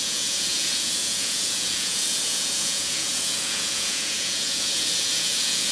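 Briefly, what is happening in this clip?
Hand spray gun spraying A1 acrylic composite with accelerator, a steady loud hiss of atomising compressed air, with a faint steady tone underneath.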